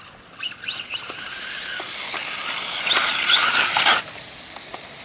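Radio-controlled cars racing past, their motors whining and sweeping up and down in pitch as they speed up and slow down, loudest around the middle.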